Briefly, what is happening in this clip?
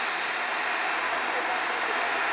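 Boeing 757's twin jet engines running steadily at low thrust as the airliner lines up on the runway: an even rushing hiss with a thin, steady high whine.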